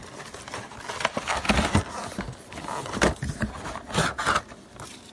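A cardboard product box being opened and handled, with its packaging taken out: irregular scrapes, rustles and knocks of cardboard and plastic, louder in the middle.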